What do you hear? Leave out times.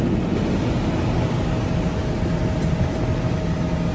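Helicopter cabin noise: engine and rotor running steadily, with a constant whine over a low throb.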